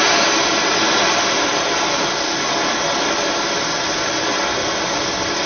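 Gas torch flame burning with a steady rushing hiss as it heats a steel crank web, expanding it for a shrink fit onto the crank pin.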